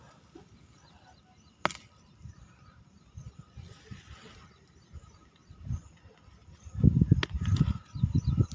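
Mostly quiet, with a single sharp click about one and a half seconds in; in the last three seconds, low irregular rumbling and rustling from handling close to the ground while wild mushrooms are pulled from thick grass.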